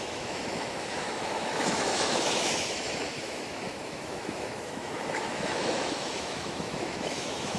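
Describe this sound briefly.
Sea waves washing onto a beach.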